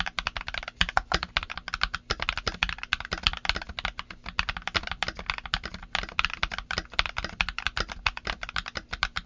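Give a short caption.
Continuous fast typing on a Feker/Boyi IK87 tenkeyless mechanical keyboard fitted with KL Moon V2 linear switches on switch pads and Programmer Cherry-profile dye-sub PBT keycaps.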